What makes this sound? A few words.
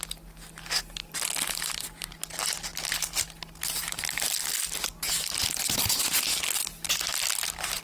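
paper wrapper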